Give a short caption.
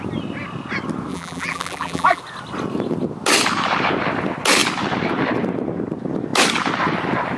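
Four shotgun shots, sharp cracks with a short echoing tail.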